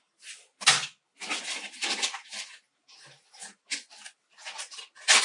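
A knock about half a second in as an object is set down on a wooden tabletop, then a clear plastic zip-lock bag rustling and crinkling as it is handled and pulled open near the end.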